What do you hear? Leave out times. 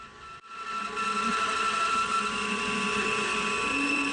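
Bandsaw with a 1/4-inch blade running and cutting a small block of poplar.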